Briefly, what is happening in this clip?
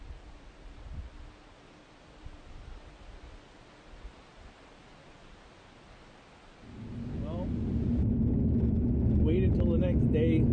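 A single bow shot.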